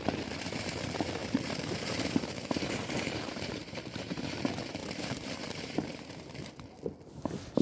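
Ground fountain firework spraying sparks with a steady hiss and scattered crackles, fading out about six and a half seconds in. A few sharp pops follow near the end.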